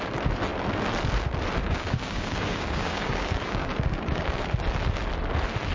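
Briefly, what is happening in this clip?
Wind buffeting the microphone of a skier going downhill, a loud low rumble, mixed with the steady hiss of skis sliding over packed snow.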